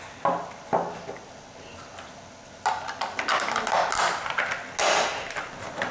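LEGO plastic bricks being handled and pressed together: two sharp clicks about half a second in, then a run of clicking and rattling from about two and a half seconds in, with two louder snaps around the middle.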